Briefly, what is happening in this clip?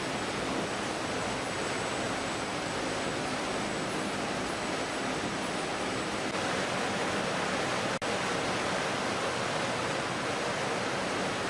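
Steady rushing noise of a fish-processing line: water spraying and running through the stainless troughs and conveyors, with machinery running underneath and a faint steady high whine.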